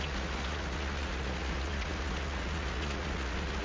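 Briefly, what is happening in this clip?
Heavy rain falling steadily, with a constant deep rumble underneath.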